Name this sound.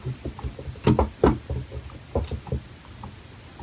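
screwdriver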